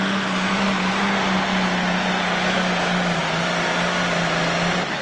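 Super stock pulling tractor's engine running flat out under full load as it drags the pulling sled down the track, a loud steady drone. Its pitch dips slightly near the end.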